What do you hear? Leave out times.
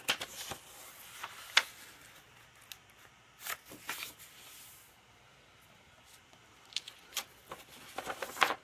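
A sheet of paper being folded into a paper airplane: irregular crisp rustles and sharp crackles as it is bent over and the creases are pressed flat, with quieter stretches between.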